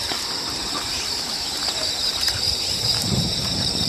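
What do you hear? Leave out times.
A steady high chorus of insects, crickets among them.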